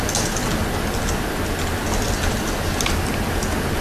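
Typing on a computer keyboard: a string of light, irregular key clicks over a steady low hum.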